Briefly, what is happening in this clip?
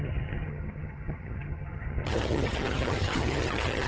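Water splashing and sloshing as a person wades, lunges and dives through shallow river water while catching fish by hand, with wind buffeting the microphone.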